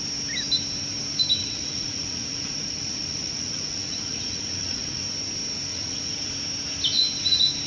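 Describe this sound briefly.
A steady, high-pitched drone of insects in dry bush.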